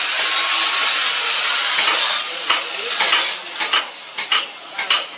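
Angle grinder with an abrasive disc grinding the steel edge of a sword blade made from a motorcycle brake disc: a steady hiss for about two seconds. The grinding then stops and a run of sharp taps follows, roughly one every half second.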